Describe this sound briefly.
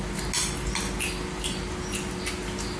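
Chopsticks clicking against a ceramic rice bowl while eating.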